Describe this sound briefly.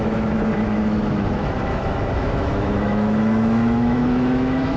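Rotax two-stroke kart engine racing, its note rising and falling again and again as the driver comes on and off the throttle through corners.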